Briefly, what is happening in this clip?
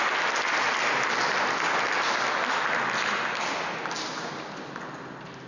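Audience applauding.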